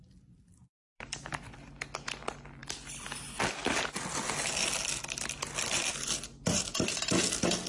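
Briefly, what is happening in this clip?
Candy being worked in a granite mortar and pestle.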